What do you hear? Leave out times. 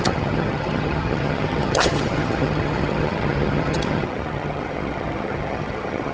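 A light spinning rod being cast.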